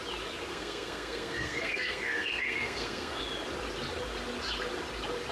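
Wild garden birds singing outdoors: one phrase of short, rising and falling notes about one and a half seconds in is the loudest sound, with scattered higher chirps from other birds over a steady background hiss.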